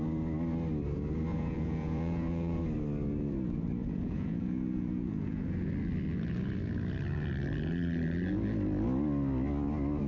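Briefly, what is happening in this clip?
Onboard sound of an MX2 motocross bike's engine being ridden hard on a dirt track, the revs climbing and dropping again and again as the rider opens and closes the throttle through shifts and turns.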